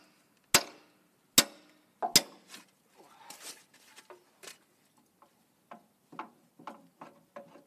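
Hammer striking steel on a skid steer's loader arm, knocking at the lift-cylinder pin to drive it out. Sharp ringing blows about a second apart come first, the last one doubled, followed by lighter, irregular taps and clinks.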